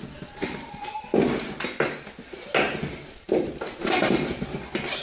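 A spatula knocking and scraping against an aluminium pot as it presses and turns stiff white porridge, in a run of uneven knocks.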